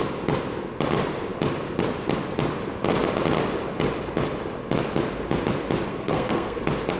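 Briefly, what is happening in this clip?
Aerial fireworks going off in rapid succession.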